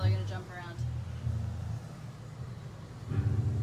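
Brief bits of a child's voice over low rumbling handling noise from a phone held and moved about at close range.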